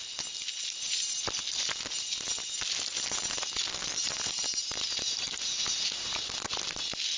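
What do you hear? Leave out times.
Greenlee ratcheting pipe bender being worked by its hand lever: dense, irregular clicking and crackling from the ratchet and shoe as the steel pipe is drawn round the bending die.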